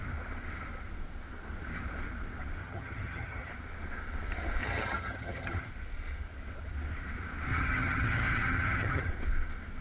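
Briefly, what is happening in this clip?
Wind rushing and buffeting over the camera's microphone during a fast downhill run on snow, with the steady scraping hiss of riding over packed, choppy snow.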